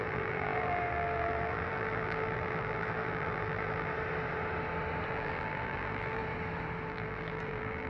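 Diesel engine and hydraulics of a grapple-armed demolition excavator running steadily, with a constant whine over the engine noise.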